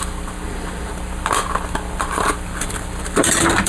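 Light clicks and taps from handling a no-hub clamp, its stainless steel band and rubber sleeve: one sharp click a little before the middle and a quick cluster of clicks near the end, over a low steady hum.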